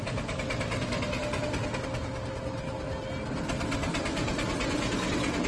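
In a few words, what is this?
traction engine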